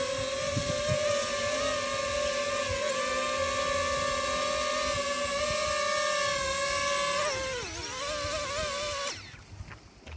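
DJI quadcopter drone's propellers whining steadily while it hovers close by. The pitch dips and wavers near the end as the drone is taken in hand, then the motors cut off.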